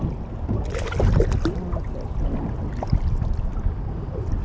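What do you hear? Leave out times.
Wind on the microphone and water lapping at a boat's hull.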